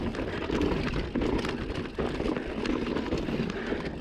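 Mountain bike ridden fast down a loose, loamy trail: tyres churning through dirt, with frequent sharp clicks and knocks from the bike over the ground and a low rumble underneath.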